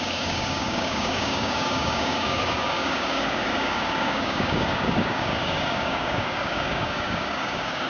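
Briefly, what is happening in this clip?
John Deere 9330 tractor's diesel engine running steadily while the tractor pushes and packs silage with its front blade.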